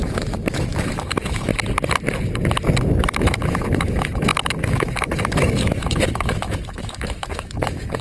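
Running footsteps on a dry, stony dirt trail during a fast downhill run: a quick, irregular run of crunching foot strikes, over a steady low rumble.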